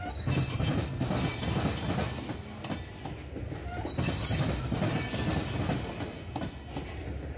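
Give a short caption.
Loaded coal hopper cars of a freight train rolling slowly past.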